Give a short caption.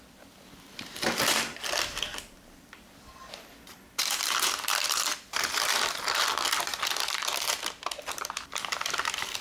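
Parchment baking paper crinkling and rustling as it is peeled off a baked cake, in long crackly stretches. Two sharp knocks come shortly before.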